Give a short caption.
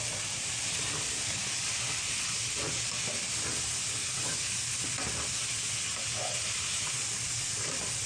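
Ground meat, onion and green peppers sizzling in a nonstick frying pan as they are stirred with a plastic spatula, a steady frying hiss with a few sharp clicks and taps scattered through it.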